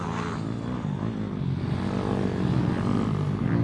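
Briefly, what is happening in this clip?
Single-cylinder pit bike engines revving up and down on a dirt motocross track, the pitch rising and falling with each throttle change and gear shift.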